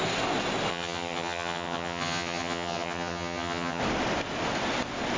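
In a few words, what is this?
wind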